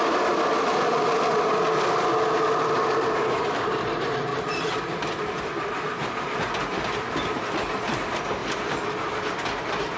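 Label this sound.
steam locomotive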